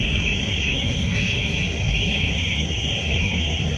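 Night chorus of crickets: a high, steady chirring that pulses in repeated bursts of roughly half a second each.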